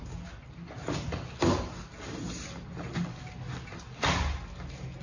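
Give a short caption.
A taped cardboard shipping carton being torn open by hand: four sharp rips as tape and flaps are pulled apart, each tailing off quickly, with softer rustling and handling of the cardboard between them.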